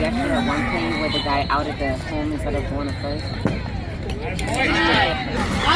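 Distant voices of spectators and players calling out across the ballfield, with one sharp knock a little under three and a half seconds in.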